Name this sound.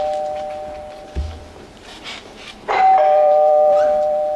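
doorbell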